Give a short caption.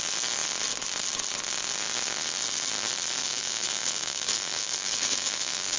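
MIG welding arc crackling steadily, a high, even sizzling hiss.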